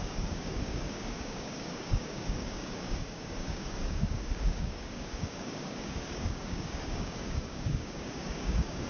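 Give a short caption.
Glacial river rushing over a rocky bed below the bridge, a steady hiss of water, with wind buffeting the microphone in frequent short low thumps.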